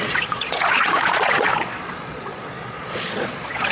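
Wooden canoe paddle stroking through calm water: a splashing, dripping stroke about a second in and another near the end.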